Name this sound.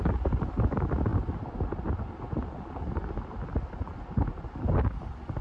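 wind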